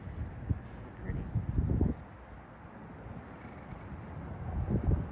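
Wind buffeting the phone's microphone in two low gusts, about one and a half seconds in and again around four and a half seconds in, over a steady hum of distant highway traffic.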